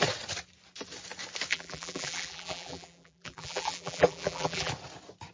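Rustling and crinkling of a cardboard box, paper and plastic wrap as a boxed battery is unpacked and its manual and cables are lifted out, with a few light knocks and a short break about three and a half seconds in.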